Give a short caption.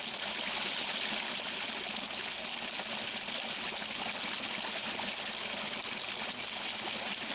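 Water rushing and splashing steadily over a small creek waterfall.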